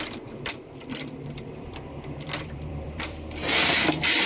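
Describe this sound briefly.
Domestic knitting machine being worked by hand: small metal clicks of a transfer tool lifting stitches on and off the latch needles.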